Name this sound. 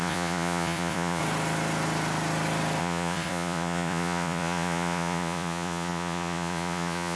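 lawn tractor engine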